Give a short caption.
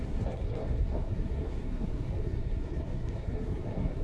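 Class 380 Desiro electric multiple unit running, a loud steady rumble with faint steady tones above it.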